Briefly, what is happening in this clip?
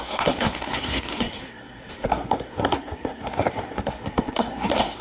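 Cellophane shrink wrap crinkling and a cardboard trading-card blaster box being handled and torn open: an uneven run of crackles, rustles and taps.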